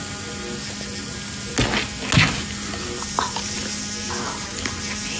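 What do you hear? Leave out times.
Electric toothbrush buzzing steadily as it brushes a puppy's teeth.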